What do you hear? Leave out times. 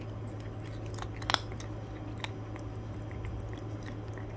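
Domestic cat chewing dry kibble from a metal bowl.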